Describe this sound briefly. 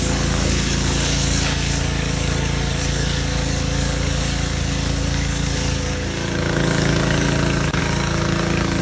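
A small engine running steadily.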